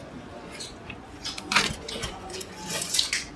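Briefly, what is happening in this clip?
Crisp masala dosa being torn apart by hand and chewed: scattered sharp crackles and crunches.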